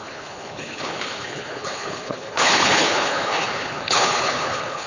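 Badminton rackets hitting a shuttlecock during a doubles rally: a couple of softer hits, then two sharp, loud hits about a second and a half apart, each ringing on in the hall's echo.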